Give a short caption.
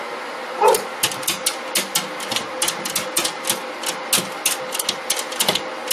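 A small dog's paws tapping and scratching against a glass patio door as she bounces on her hind legs.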